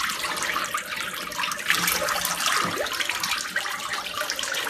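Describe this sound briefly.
Water in a hydrographics dip tank sloshing and splashing as a snowmobile hood is pushed down through the floating print film and drawn back out.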